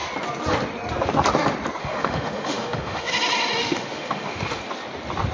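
Goats bleating: one high bleat right at the start and another about three seconds in, each about half a second long, over faint scattered clicks.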